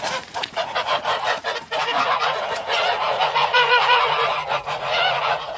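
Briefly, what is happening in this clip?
A bird's quick trill of chirps.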